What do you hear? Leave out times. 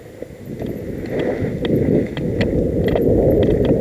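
Mountain bike riding fast down a dirt singletrack: a continuous rumble of tyres on dirt, with frequent irregular clicks and rattles from the bike jolting over bumps.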